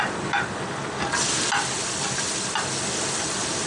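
Sliced onion pushed with a spoon into hot olive oil and garlic in a pan. The oil breaks into a steady sizzle about a second in, with a few sharp clicks of the spoon against the plate and pan.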